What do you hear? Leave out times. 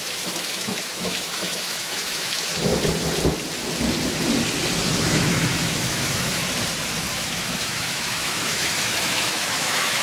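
Heavy rain pouring down on paving and a lawn, a loud steady hiss.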